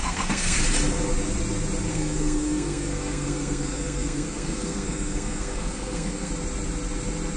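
BMW M50 straight-six engine cranking and catching about half a second in with a brief flare of revs, then settling into a steady idle. This is the first start after the engine's VANOS unit was taken apart and refitted.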